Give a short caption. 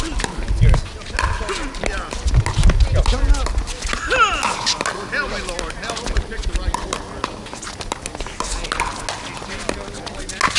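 Pickleball paddles hitting a plastic ball during a doubles rally: a string of sharp pops at irregular spacing.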